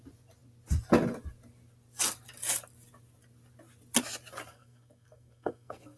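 Scattered scrapes, rustles and light knocks on a cardboard guinea pig maze, with a dull thump about a second in and a few small ticks near the end.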